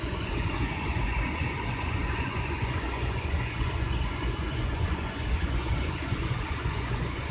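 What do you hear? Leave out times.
D&S IQ Soft Touch 2.0 automatic car wash heard from inside the car's cabin: a steady rumbling wash of sprayed water and running wash machinery over the car.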